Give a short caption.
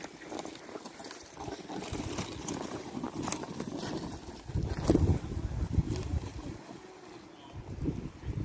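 Sled dogs of a team setting off from a checkpoint, heard among faint voices.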